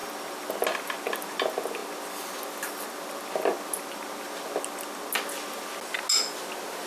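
Soft, scattered taps and squishes as canned pineapple slices are pressed into a metal bundt pan, then one sharp metallic clink of a spoon with a brief ring about five and a half seconds in.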